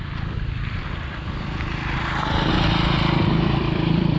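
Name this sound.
motorcycle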